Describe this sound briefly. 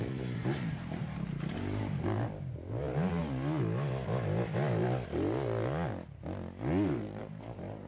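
Enduro dirt bike engines revving and accelerating across several shots.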